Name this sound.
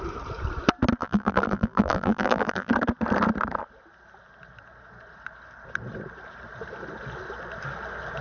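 water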